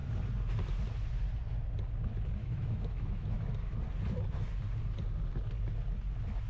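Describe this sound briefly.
Wind buffeting the microphone over the rumble and rattle of an MS Energy X10 electric scooter riding offroad on a forest trail, with scattered knocks from the rough ground.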